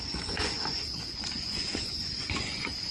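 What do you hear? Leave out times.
A faint, steady, high-pitched insect drone.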